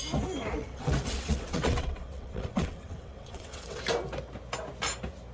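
A few sharp knocks and clinks from forks and kitchenware being handled, the loudest about two seconds in.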